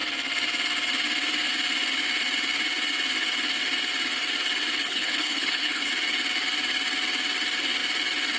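Small electric drill running steadily with a constant whine, spinning a wax candle in its chuck while a flat-blade screwdriver is pressed into the wax to carve a coil-winding channel. The motor winds down and stops near the end.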